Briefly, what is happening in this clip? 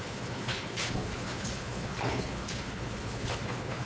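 Chalk knocking and scraping on a blackboard in a string of short, irregular strokes as characters are written, over a steady low room hum.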